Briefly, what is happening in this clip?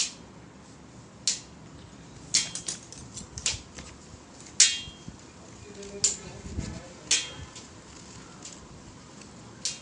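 Scissors snipping through green craft paper: short, sharp blade clicks at irregular intervals.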